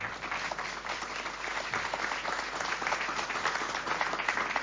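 Audience applauding. The clapping swells over the first second, then holds steady and dense.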